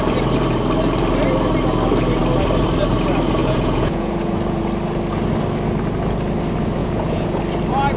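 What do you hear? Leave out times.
Outboard motor of a small boat running steadily on the water.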